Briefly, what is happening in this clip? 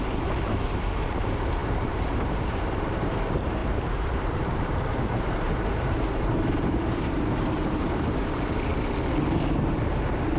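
Motor vehicle engines running steadily, with a continuous hum that rises and falls a little in pitch now and then.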